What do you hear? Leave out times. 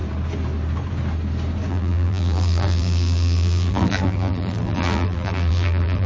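Automated side-loader garbage truck running in low gear.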